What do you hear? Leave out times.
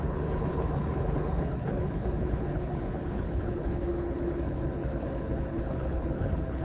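A Leyland Olympian double-decker bus's engine and drivetrain running hard at motorway speed, heard from inside the bus.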